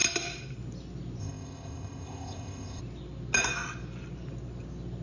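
A metal spoon clinks twice against a ceramic plate, about three seconds apart, as chicken filling is scooped. Each clink is sharp and briefly ringing.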